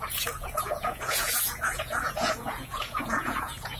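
A flock of free-range village chickens (ayam kampung) clucking, many short calls overlapping.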